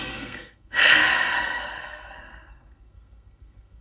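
A woman's sigh: a breath in, then a longer breath out starting about a second in that fades away over about two seconds.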